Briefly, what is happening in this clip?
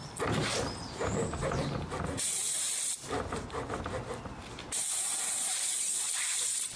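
Air hissing out of the punctured scooter tyre in three sharp bursts as the plug tools are worked in and out of the hole, between knocks and rustles of the tools being handled.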